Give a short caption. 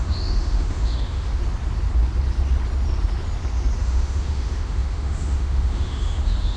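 Riverside outdoor ambience.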